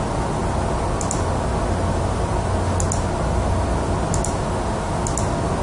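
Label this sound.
computer mouse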